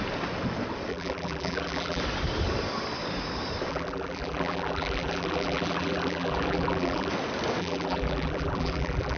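Wind rushing across the microphone over water washing against the shore: a steady noise with no distinct events.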